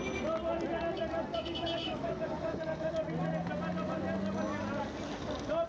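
Busy city street: many voices talking over one another, with a vehicle engine rising in pitch for a couple of seconds about three seconds in as minibus traffic passes.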